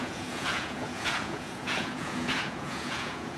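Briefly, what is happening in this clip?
Steam-hauled passenger train pulling out.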